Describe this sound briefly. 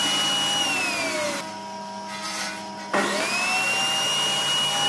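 Table saw running with a high motor whine, its pitch sagging briefly now and then as wooden strips are cut.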